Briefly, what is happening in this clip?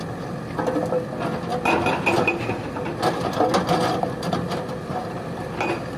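JCB 3DX backhoe loader's diesel engine running under load as the rear backhoe bucket digs into rocky soil. Stones and the steel bucket clatter and knock repeatedly over the engine noise.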